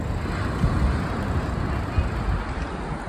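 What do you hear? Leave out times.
Wind buffeting the phone's microphone in uneven low rumbles, with ocean surf washing in the background.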